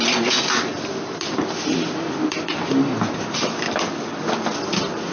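Metal cooking utensils clinking and knocking against pots and pans: a few sharp separate clinks, the loudest about half a second in, then scattered lighter knocks.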